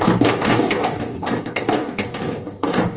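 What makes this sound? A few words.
spoon stirring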